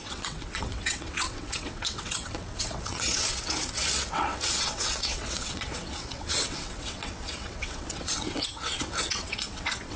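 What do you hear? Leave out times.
Close-up chewing of braised meat.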